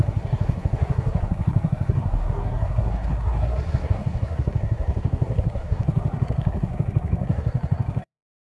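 Small single-cylinder Honda Grom motorcycle engine idling with a rapid, even putter; the sound cuts off suddenly near the end.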